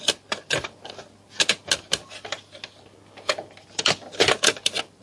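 Plastic clicks, taps and knocks as a CD player's disc tray is worked through the front opening of its chassis. The clicks are irregular, in loose clusters, and the loudest bunch comes about four seconds in.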